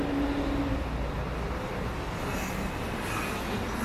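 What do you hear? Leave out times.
City street traffic noise: a steady rumble of passing road traffic.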